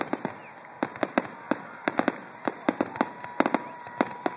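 Fireworks grand finale: aerial shells bursting in rapid, irregular succession, several sharp bangs a second.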